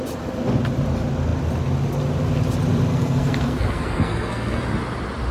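Street traffic: a motor vehicle's engine running close by, a low steady hum strongest from about half a second in until an abrupt change about three and a half seconds in, after which only a low rumble remains.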